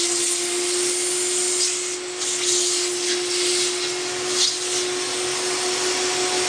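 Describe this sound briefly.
Homemade wooden inline four-cylinder air engine running on a motor-driven air supply.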